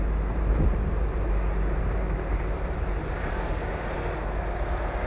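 Small off-road SUV's engine running under load as it drives up a snowy track, tyres churning through the snow; the sound slowly fades as it moves away.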